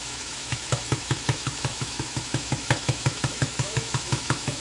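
A spice container of ground cumin being shaken and tapped over the skillet, making rapid regular knocks about five a second that start under a second in, with diced chicken sizzling in the hot oil underneath.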